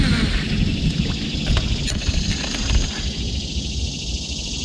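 A cast with a baitcasting reel: line runs off the spool in a falling whir over the first second or so, and a single sharp click comes about two seconds in. Insects chirr steadily in the background.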